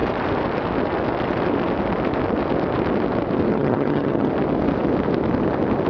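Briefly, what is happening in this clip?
Steady rush of airflow and propeller/motor noise heard from on board a TBS Caipirinha flying wing in flight, with wind buffeting the microphone.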